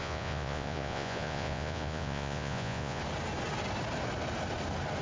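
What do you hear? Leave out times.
Freight train passing close by, loud and steady.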